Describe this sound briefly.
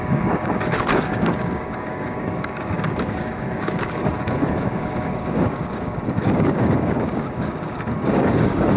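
Electric scooter riding along a road in traffic: steady wind rushing on the microphone with road and traffic noise.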